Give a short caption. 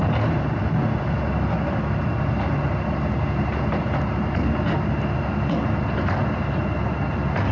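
SANY SR150C rotary drilling rig's diesel engine running steadily while it crawls on its tracks along a steel trailer deck, with irregular clanks and knocks from the track plates.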